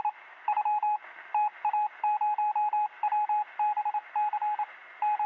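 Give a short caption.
Morse code: a single high beep keyed on and off in quick short and longer pulses, over a steady radio-like hiss.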